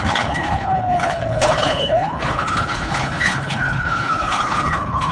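An emergency-vehicle siren wailing: one tone slides slowly down in pitch, sweeps quickly back up about two seconds in, and starts falling again. Scattered short clicks and background noise sit under it.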